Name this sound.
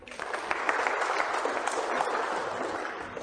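applause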